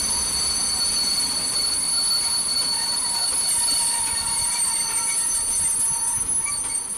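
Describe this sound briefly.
A freight train of side-tipping dump wagons rolling past slowly, its wheels squealing with several steady high-pitched tones over the rolling noise as the train slows.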